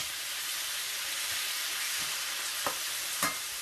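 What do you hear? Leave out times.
Diced chicken and onions sizzling in a stainless steel frying pan, with a steady hiss broken by scattered scrapes and taps of a spatula against the pan as the pieces are stirred.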